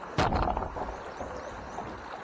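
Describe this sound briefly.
Fast-flowing shallow river water rushing around a kayak stuck among rocks, with a few hard knocks against the boat.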